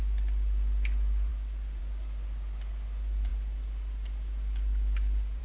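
Scattered computer mouse and keyboard clicks, about eight in a few seconds, as text is copied and pasted between form fields, over a steady low hum.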